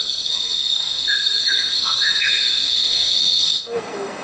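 Rainforest insects give a steady, high, continuous drone, and a bird whistles a few short, clear notes at stepping pitches over it. A little under four seconds in, the drone cuts off and the even rush of a fast-flowing river takes over.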